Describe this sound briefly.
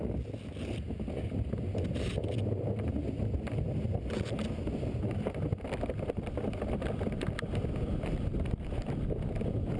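Kayak hull sliding down a snowy slope: a steady rumbling scrape with scattered crunches and clicks from the snow, and wind buffeting the helmet-mounted microphone.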